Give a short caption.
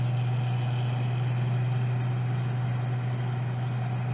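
Tracked combine rice harvester running as it cuts through the standing rice, its engine and threshing machinery making a steady low drone that holds even throughout.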